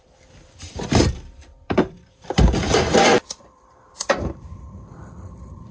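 Knocks and clatter of gear being moved, loudest about halfway through. Then a click as a burner on a Suburban two-burner gas stove is lit with a lighter, followed by the faint steady hiss of the gas flame.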